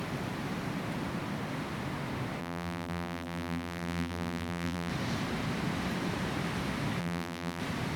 Lüdao Township, Taitung County - Environmental sounds
Environmental sounds, sound of the waves
Zoom H2n MS +XY
Taitung County, Taiwan, October 2014